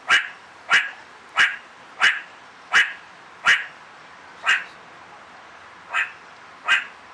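A meerkat giving its alarm call: short, sharp barks, about three every two seconds, with one pause of about a second and a half past the middle before they resume. The alarm here has no apparent cause.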